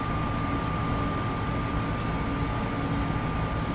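Steady room noise from a loud air conditioner, an even hiss with a low hum and a faint steady whine.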